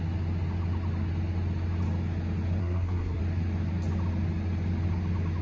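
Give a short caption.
Steady low droning hum.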